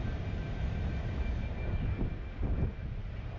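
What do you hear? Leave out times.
Class 69 diesel locomotive 69002, with an EMD 12-710 engine, passing with a train of flat wagons.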